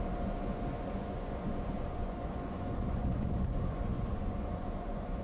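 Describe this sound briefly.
Diesel locomotive engine running under load as it hauls a freight train.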